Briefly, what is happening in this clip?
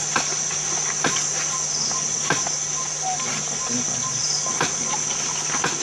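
Steady high shrilling of a forest insect chorus, crickets or similar, with about five sharp clicks or knocks at irregular intervals.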